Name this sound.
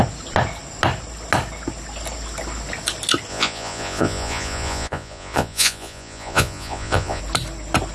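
chopping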